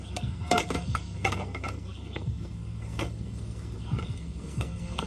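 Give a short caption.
Nylon tent carry bag and tent fabric rustling and crinkling as a tent is packed away.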